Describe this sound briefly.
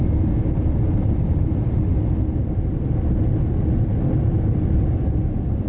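Steady low rumble of engine and airflow noise inside a Boeing 777's cabin as the jet climbs out after takeoff.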